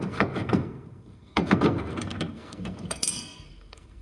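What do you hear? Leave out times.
Scattered clicks and knocks of tool handling.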